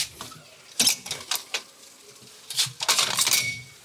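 Metal clanks and rattles from a forklift's forks and mast as it manoeuvres with its forks raised, in several quick clusters, the densest near the end.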